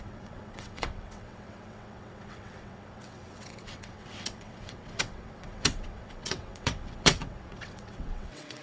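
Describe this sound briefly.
Plastic LEGO modules clicking and knocking together as they are pushed into place on their connector pins: scattered sharp clicks.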